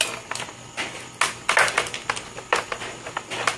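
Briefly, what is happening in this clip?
Scattered light taps, scuffs and clicks of kittens' paws and a dangled cord on a tiled floor.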